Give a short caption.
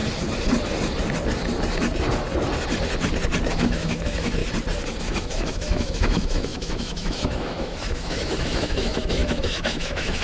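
Medium-grade Scotch-Brite pad scrubbed over a wheel trim, a steady rubbing. The pad is taking the dirt and shine off the trim so that new paint will stick.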